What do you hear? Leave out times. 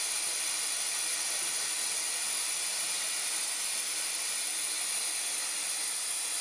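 5-inch gauge model Royal Scot steam locomotive being blown down, with boiler water and steam blasting out beneath it in a loud, steady hiss.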